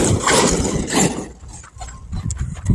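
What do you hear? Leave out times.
A 1/8-scale RC truggy with a brushless motor driving on loose dirt: tyres crunching and throwing dirt.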